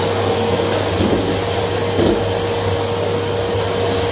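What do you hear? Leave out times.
Numatic Hetty cylinder vacuum cleaner running steadily with a constant hum.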